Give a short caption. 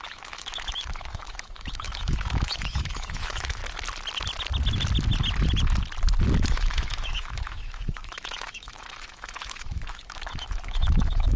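Black-bellied whistling ducks calling: after a quiet opening with a single falling whistle, long spells of rapid, high whistled chatter.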